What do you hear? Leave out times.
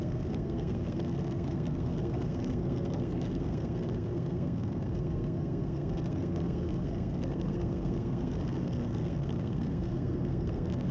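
Steady cabin drone of a Boeing 737 in flight: engine and airflow noise heard from inside the cabin, with a constant low hum running through it.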